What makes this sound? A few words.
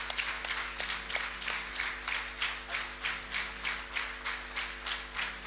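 audience applause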